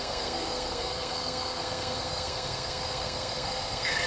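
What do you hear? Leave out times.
Daken 255 mm miter saw's motor running at speed with a steady whine.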